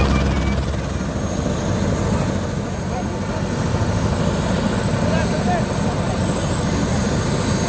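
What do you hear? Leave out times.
Helicopter running on the ground with its rotor turning.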